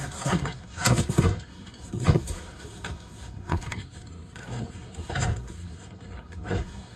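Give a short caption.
A plastic sump basin lid being scraped, rubbed and shifted over the pit rim, with irregular handling noises and knocks.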